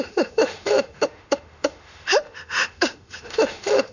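A woman sobbing in short gasping breaths, each a quick falling whimper, about three a second.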